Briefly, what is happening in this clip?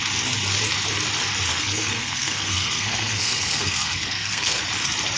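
Longganisa (Filipino pork sausages) sizzling steadily in olive oil in a frying pan, frying now that the water they were boiled in has cooked off.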